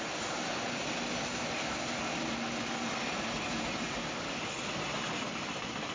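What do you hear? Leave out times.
Container freight train rolling past at speed.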